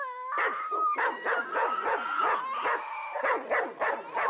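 Dogs barking rapidly and excitedly, several barks a second, with a high whine drawn out at the start and again through the middle.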